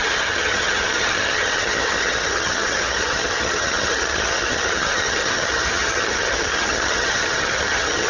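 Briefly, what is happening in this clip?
Handheld hair dryer blowing steadily while drying long hair: a constant rushing hiss with a faint high steady whine.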